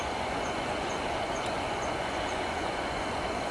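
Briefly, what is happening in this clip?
Steady outdoor background noise like distant traffic, starting abruptly a moment in, with faint scattered high wild-bird chirps and a faint high note repeating at regular intervals.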